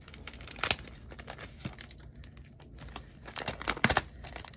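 Thin plastic packaging sleeve crinkling and rustling as sheets of nail-art stickers are worked out of it. The crackles come unevenly, loudest about a second in and again around three and a half to four seconds in.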